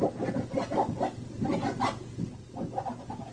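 A paintbrush scrubbing and dabbing acrylic paint onto a textured canvas: faint, short, irregular bristle strokes, several a second.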